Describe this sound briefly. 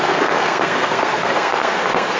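Steady hiss of an old film soundtrack.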